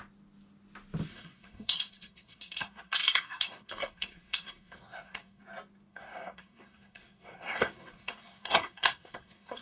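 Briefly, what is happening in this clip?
Irregular clicks, knocks and short scrapes of a plastic motorcycle windshield being handled and fitted onto the front of the bike, with small hard clatters.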